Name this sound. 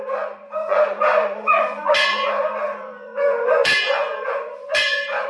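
temple bell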